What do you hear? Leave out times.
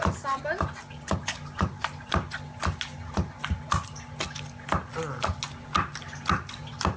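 Wooden pestle pounding fish paste with lemongrass in a stone mortar.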